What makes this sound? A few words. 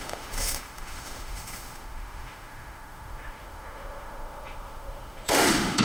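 pistol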